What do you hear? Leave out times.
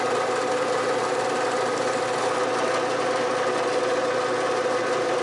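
A few light clicks.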